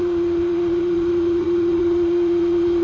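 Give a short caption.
80mm electric ducted fan of a Freewing Avanti model jet running at steady throttle as one steady tone.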